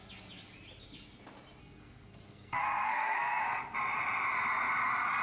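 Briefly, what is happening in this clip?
Exhibit soundscape playing bird calls.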